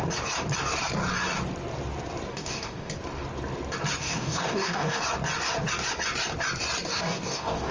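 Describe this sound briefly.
A utensil stirring and scraping around a pot of sauce, in quick repeated strokes with a few short pauses. The sauce is being thickened with a cornstarch slurry and is stirred constantly until it thickens.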